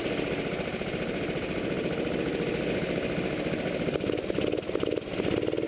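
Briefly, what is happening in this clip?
Onboard sound of a go-kart's engine being driven hard around a track, its pitch climbing as it accelerates and falling as the throttle is lifted for corners.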